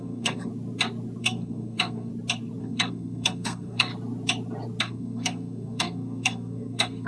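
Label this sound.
wall clock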